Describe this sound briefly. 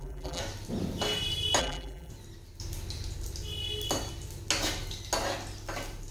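A metal spoon stirring and scraping in a black iron kadhai, clattering against the pan again and again, with a couple of short metallic rings, as whole spices are stirred in hot oil.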